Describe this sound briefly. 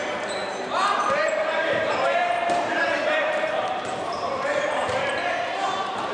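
Handball game in a sports hall: the ball bouncing and slapping on the wooden court with short sharp knocks, under shouting voices of players and spectators, echoing in the hall.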